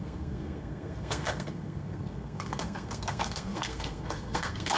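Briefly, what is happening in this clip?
Plastic packaging being handled and crinkled by hand as phone cases are unwrapped.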